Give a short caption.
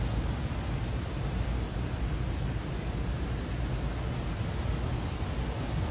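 Steady rushing of flowing water from an exhibit's waterfall or stream.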